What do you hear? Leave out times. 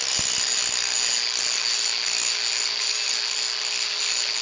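Electric angle grinder running steadily, its abrasive disc grinding a full roller rocker arm clamped in a vise. The grinding comes in three long stretches, and between them the motor whines on its own with the disc off the metal.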